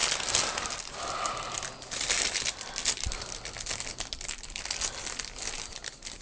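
Plastic packaging crinkling and rustling in irregular bursts as it is handled by hand.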